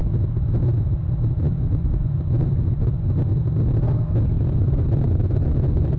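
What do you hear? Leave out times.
Loud, steady low rumble of wind buffeting an outdoor webcam microphone, with no bird calls standing out.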